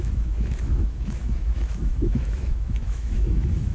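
Wind buffeting the microphone: a steady low rumble with irregular gusts.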